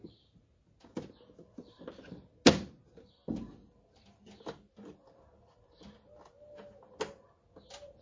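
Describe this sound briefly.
Plastic windshield cowl panel of a Dacia Duster pressed down by hand so its clips snap into place: a series of sharp plastic clicks and knocks.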